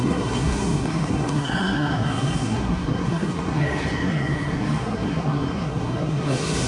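Yokohama Municipal Subway 3000S car standing at a platform with its doors open: a steady low hum from the stationary train, with a few faint short tones about one and a half and three and a half seconds in.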